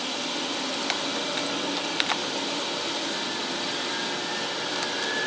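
Toothbrush scrubbing a small old metal clamp wet with liquid: a steady brushing hiss with a few sharp metallic clicks.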